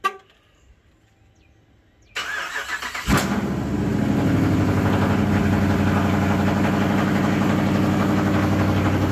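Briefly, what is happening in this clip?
Two short sharp sounds.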